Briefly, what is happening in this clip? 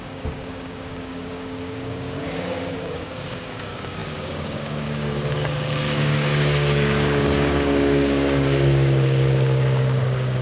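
BMW E60 M5 V10 engines running slowly past, one car after another: a steady engine note swells and fades as the first car goes by, with tyres hissing through standing water on the wet road.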